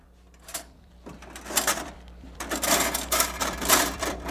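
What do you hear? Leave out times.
Steel shelves and latches of a Laurel drop-shelf vending machine clicking and clattering as they are worked by hand.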